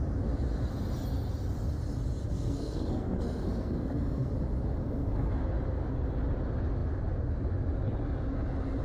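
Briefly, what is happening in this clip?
Freight train of autorack cars rolling past close by: the steady, loud noise of steel wheels running on the rails.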